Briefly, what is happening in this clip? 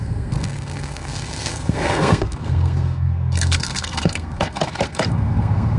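Hand food-prep sounds: an egg cracked into a plastic tub.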